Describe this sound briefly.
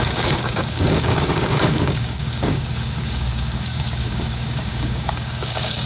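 Battered fish fillets deep-frying in hot oil in a frying pan.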